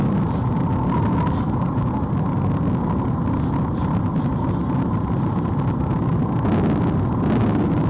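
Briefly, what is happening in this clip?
A group of motorcycles running at low speed close by, a loud, steady mix of engine noise with no breaks.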